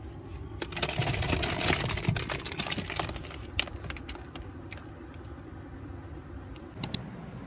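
Plastic snack and instant-noodle packets crinkling and rustling as a hand digs through them and picks one out: a dense crackle for a couple of seconds, then scattered crinkles. Two sharp clicks about six and a half seconds in.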